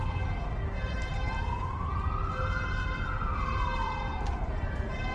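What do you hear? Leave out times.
Emergency vehicle siren wailing.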